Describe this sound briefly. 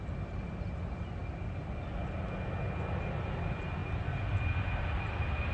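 Boeing 737's turbofan engines at take-off power through the take-off roll and climb-out.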